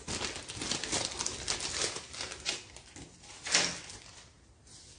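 Clear plastic zip bag crinkling as it is handled and opened, irregular crackles with the loudest a little before four seconds in, dying away after about four and a half seconds.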